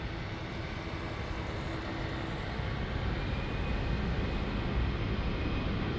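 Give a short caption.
Boeing 777 twin-jet airliner taxiing past with its engines at low taxi power.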